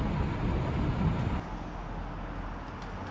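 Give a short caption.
City street traffic.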